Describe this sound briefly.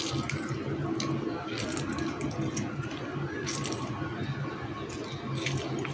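Half a lemon squeezed by hand over a steel bowl of spiced chicken: faint squelching with scattered small ticks of juice and pulp, over a low steady hum.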